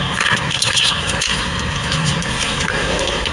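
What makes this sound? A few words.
car keys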